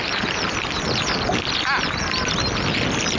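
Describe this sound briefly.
Wild birds chirping and twittering continually in many short, quick notes.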